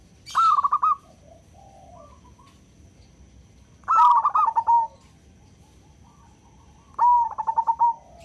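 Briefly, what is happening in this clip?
Zebra dove (perkutut) cooing.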